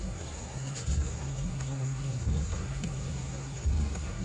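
Inside a vehicle in heavy rain: a vehicle engine runs with a steady low hum under the patter of rain on the bodywork and glass. A dull thump repeats regularly, about every second and a half.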